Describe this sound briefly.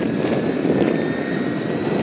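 Airbus AS350 Ecureuil helicopter's turbine engine starting up: a thin whine rising slowly and steadily in pitch as the engine spools up, over a steady rush, while the main rotor is still turning slowly.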